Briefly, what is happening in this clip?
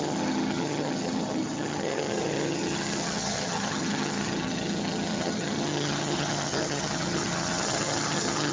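Honda HR194 push mower's small petrol engine running steadily under load while the blade cuts grass, with slight shifts in pitch and level as it is pushed along. It keeps running off choke now that its carburetor fault has been repaired.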